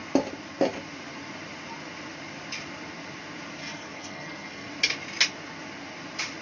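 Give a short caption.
Kitchenware clatter: a handful of short, sharp knocks of dishes and utensils at the counter.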